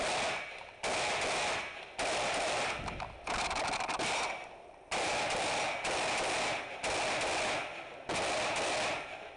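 Rifle fired in a steady string at about one shot a second, each shot loud enough to overload the microphone.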